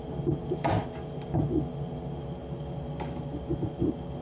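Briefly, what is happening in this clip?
A kitchen knife slicing through watermelon.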